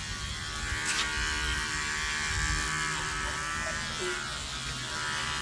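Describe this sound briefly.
Electric hair clippers running with a steady buzz as they cut a head of hair short.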